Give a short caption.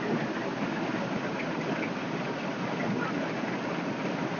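Heavy rain pouring down in a steady, even hiss, falling on trees and a flooded street.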